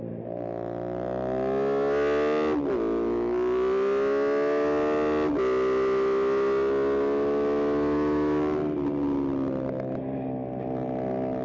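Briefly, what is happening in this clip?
Kayo MR150 pit bike's single-cylinder four-stroke engine pulling hard, its pitch climbing.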